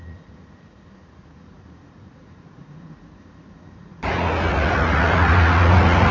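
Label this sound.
car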